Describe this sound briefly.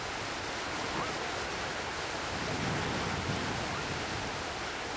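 Steady rush of small waves breaking and washing in the shallows.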